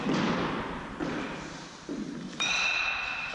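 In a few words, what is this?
baseball bat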